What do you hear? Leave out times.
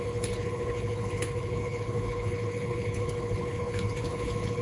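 Electric stand mixer running steadily, beating buttercream, with a constant hum.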